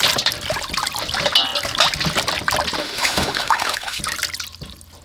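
Water splashing and dripping in a stainless steel basin as large freshwater prawns are rinsed by hand, lifted and swished so water pours off them. The splashing thins out about a second before the end.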